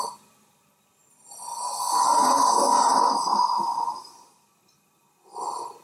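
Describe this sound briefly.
A man's slow, audible breaths of controlled, supported breathing, the abdominal muscles contracted to hold tension in the air column. There are several stretches of breath noise with silent pauses between them.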